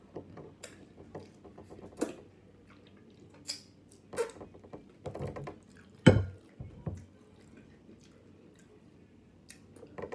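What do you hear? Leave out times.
Close-miked eating and drinking noises: scattered wet mouth clicks and smacks, and a large plastic water bottle being handled.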